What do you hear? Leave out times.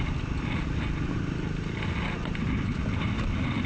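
Motorcycle engine running.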